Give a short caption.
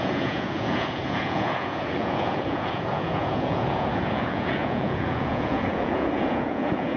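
McDonnell Douglas MD-82's two rear-mounted Pratt & Whitney JT8D turbofans at takeoff thrust as the jet rolls, lifts off and climbs away: a loud, steady jet noise.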